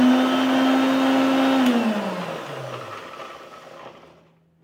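Electric mixer-grinder blending curd, sugar, cashews and almonds: a loud steady motor whine, then a click about two seconds in as it is switched off, and the motor spins down, its whine falling in pitch and fading away.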